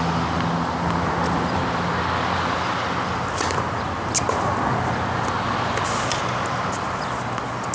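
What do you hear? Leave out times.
Tennis ball struck by strung rackets and bouncing on a hard court.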